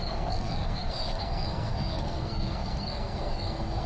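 A small animal's high chirps, repeating about two to three times a second and each dipping in pitch, over a low steady rumble.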